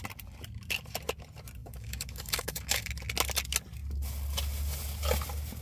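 Thin clear plastic candy packaging crinkling and clicking as fingers work it open, a quick irregular run of sharp crackles, with a low steady hum underneath.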